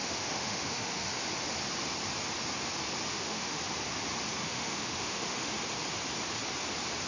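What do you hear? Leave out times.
A waterfall and a creek tumbling over boulders in white-water cascades: a steady, unbroken rush of water.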